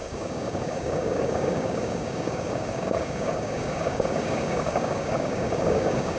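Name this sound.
skis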